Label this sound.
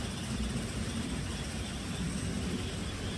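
stream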